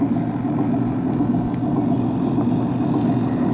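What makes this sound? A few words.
model boat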